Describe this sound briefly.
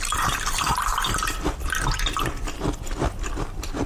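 Mouth sounds of eating slushy ice from a frozen plastic water bottle: wet sucking and slurping with dense small crackles and clicks of soft ice, and a few sharper snaps as pieces are bitten.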